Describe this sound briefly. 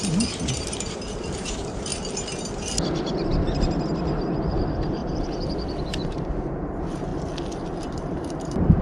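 Metal climbing gear (carabiners and protection on the rack and belay) clinking and jingling now and then, with the rope sliding, over a low rumble of wind or handling on the microphone. There are a few dull thumps.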